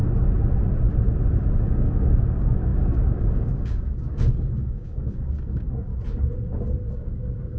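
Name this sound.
train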